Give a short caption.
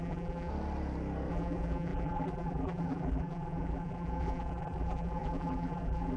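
Motorcycle engine running steadily while riding a rough dirt track, heard from the rider's own bike.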